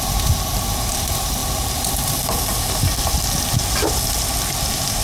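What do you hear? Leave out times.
Sliced onions frying in oil in a hot frying pan.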